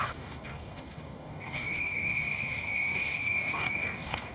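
Two dogs playing rough on a dirt yard, with faint scuffling, and a steady high-pitched tone that starts a little before the middle and lasts about three seconds.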